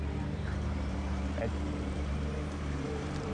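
A steady low drone made of several held tones, unchanging throughout, with a man briefly murmuring a word about one and a half seconds in.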